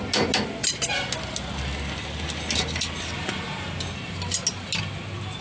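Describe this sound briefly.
Steel screwdriver knocking and scraping against the metal inside a truck's rear wheel hub, giving irregular clusters of sharp metallic clicks.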